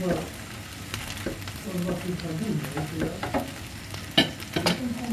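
Rice noodles and bean sprouts sizzling as they are stir-fried and tossed in a nonstick frying pan, with scraping and light ticks from the utensils. About four seconds in come two sharp knocks of the utensils against the pan, half a second apart.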